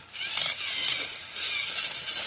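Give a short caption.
Battery-powered toy train motors whirring as they run along plastic track.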